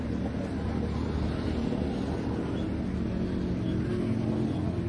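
A steady low rumble of running machinery with a faint hum.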